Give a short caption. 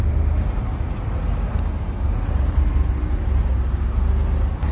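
Heavy diesel engine of earthmoving machinery running steadily, a deep rumble with no marked revving.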